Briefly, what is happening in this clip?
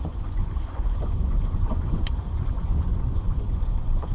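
Wind buffeting the bow-mounted camera's microphone as a steady low rumble, with small waves lapping against the boat's hull.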